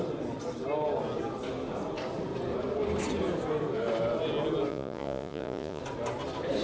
Quartier du Biéreau, Ottignies-Louvain-la-Neuve, Belgique - Pause between two courses
A pause between two courses in the big auditoire called Croix du Sud.
11 March 2016, 14:55